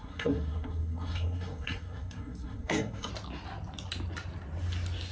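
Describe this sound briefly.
Eating at the table: chewing of spicy instant noodles and small clicks of metal forks against plates.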